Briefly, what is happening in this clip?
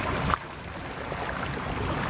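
Outdoor harbour ambience dominated by wind rumbling on the microphone.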